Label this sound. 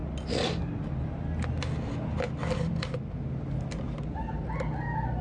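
rooster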